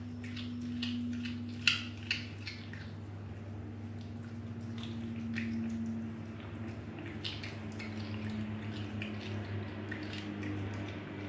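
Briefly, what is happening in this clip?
Cat chewing a mouse.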